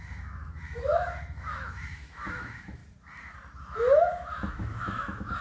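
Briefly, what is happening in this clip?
Crows cawing over and over.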